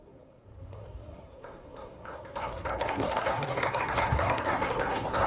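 Audience clapping, starting faintly about half a second in and growing louder over the next few seconds.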